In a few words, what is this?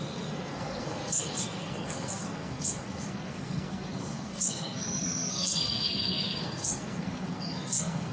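bird chirps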